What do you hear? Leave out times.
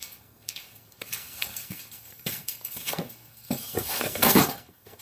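Scattered clicks and knocks of a person working close to the microphone.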